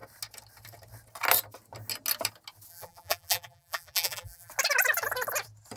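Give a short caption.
Hand tools working a nut and bolt on a steel lawn mower jack frame: irregular metallic clicks, clinks and scrapes as an open-end wrench turns the nut and steel parts are handled.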